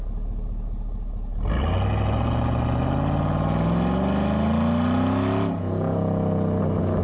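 Chevrolet SSR's V8 with a Corsa exhaust, heard at the tailpipe, idling and then revved once: about a second in, the engine note climbs steadily for about four seconds, then drops sharply back to idle.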